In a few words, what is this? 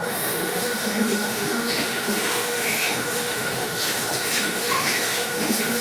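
water tap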